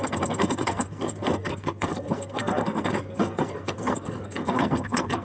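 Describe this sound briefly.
Wooden spatula scraping and knocking against a metal kadai while stirring thick cornflour halwa mixture, giving a run of irregular clicks and scrapes. A faint low steady hum runs underneath.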